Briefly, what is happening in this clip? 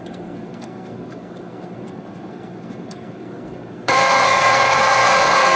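A few faint small clicks over quiet room noise.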